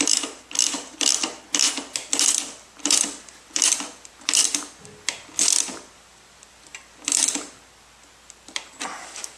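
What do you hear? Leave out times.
Plastic cable ties being ratcheted tight around a motorcycle muffler.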